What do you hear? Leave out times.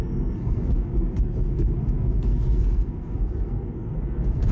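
Steady low road and tyre rumble heard inside the cabin of a moving Tesla Model 3, an electric car with no engine sound.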